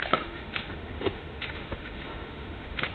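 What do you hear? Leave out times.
Red deer calf moving in a muddy wallow.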